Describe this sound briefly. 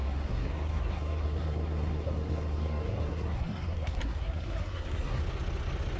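Universal U445 tractor's four-cylinder diesel engine running loudly, heard from inside the cab.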